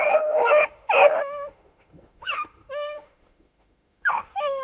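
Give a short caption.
Beagles baying while running a rabbit: a string of long drawn-out howls that drop in pitch, mixed with shorter barks and yelps.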